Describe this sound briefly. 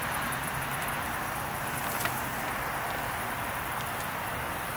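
Steady outdoor background noise.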